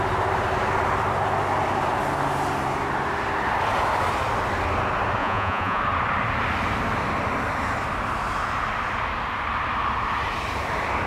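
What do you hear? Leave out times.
Airbus A330 jet engines at takeoff power as the airliner rolls down the runway and lifts off: a steady rushing jet noise.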